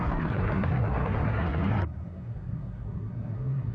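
Heavy haulage truck passing close by: loud engine and tyre noise that cuts off abruptly about two seconds in, leaving a quieter low engine rumble of traffic.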